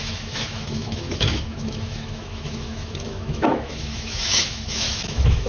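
Kitchen work: dishes, pans and utensils clinking and knocking, a few sharper knocks among them, with stretches of hiss.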